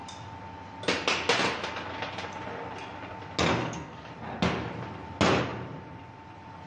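Sharp metallic clanks of a steel wrench and nuts against the bolted steel flanges of a pump's rubber expansion joint as the flange bolts are fitted: three quick knocks a little over half a second in, then three more about a second apart.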